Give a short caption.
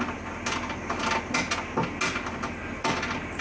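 A green-cheeked conure's beak tapping and pecking at the inside of a microwave oven.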